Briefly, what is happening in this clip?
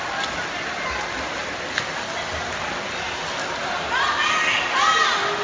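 Spectators shouting and cheering for swimmers over the steady splashing of freestyle swimming.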